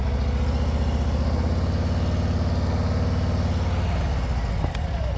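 Big touring motorcycle's engine held at a steady, preloaded rpm just above idle while the bike creeps along, its speed controlled with the rear brake rather than the throttle. About four seconds in the engine note drops and softens.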